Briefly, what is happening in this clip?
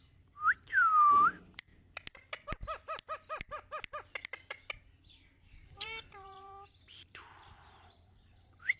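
Indian ringneck parakeet calling and whistling. A short call opens.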